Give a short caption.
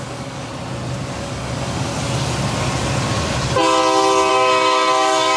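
Freight train of Union Pacific and CSX diesel locomotives rumbling past.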